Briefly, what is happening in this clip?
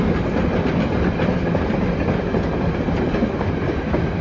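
Long freight train of covered wagons rolling past as it pulls out of the station: a steady rumble with the clickety-clack of wheelsets over rail joints.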